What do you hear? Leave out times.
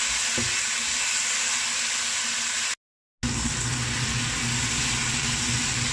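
Stir-fried lotus root and bell peppers sizzling steadily in a hot nonstick wok while being stirred with a spatula.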